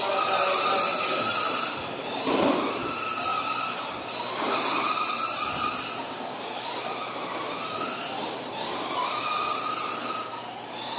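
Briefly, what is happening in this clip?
Electric 1/10-scale RC cars (Traxxas Slash street stocks) lapping a small dirt oval.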